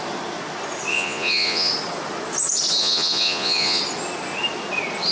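Birds singing: short, high whistled phrases about every half second to a second, with a fast trill about two and a half seconds in, over a faint steady hiss.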